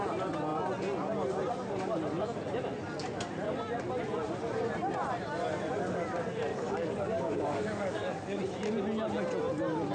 Dalyan Belediyesi, Dalyan/Ortaca/Muğla Province, Turkey - Dalyan market chatter
Chatter and commerce in Dalyan's weekly market.
(Recorded w/ AT BP4029 on SD 633)